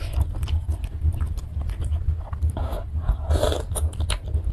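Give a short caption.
Close-miked eating of Samyang instant noodles in broth: wet chewing and mouth clicks, with several longer slurps as forkfuls of noodles are drawn in.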